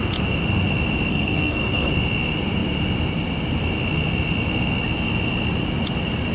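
Crickets trilling steadily in an unbroken high chorus over a low background rumble, with two faint clicks, one about half a second in and one near the end.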